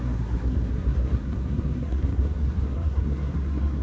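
Car driving along a road, heard from inside the cabin: a steady low rumble of engine and tyres with a faint steady hum over it.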